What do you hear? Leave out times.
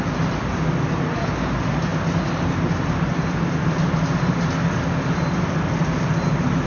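Steady low hum of background room noise, unchanging, with no distinct events.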